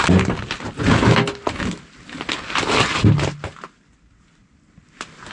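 Rustling and crunching handling noise with a few short pitched squeaks. It cuts off into dead silence about three and a half seconds in.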